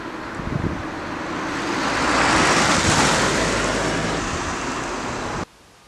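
A small hatchback car driving past close by, its engine and tyre noise swelling to a peak about two and a half seconds in and then easing off. The sound cuts off abruptly near the end to a quiet outdoor background with a brief high chirp.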